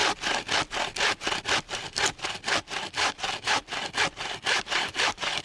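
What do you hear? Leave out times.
Hand saw cutting through a wooden pole with fast, even back-and-forth strokes.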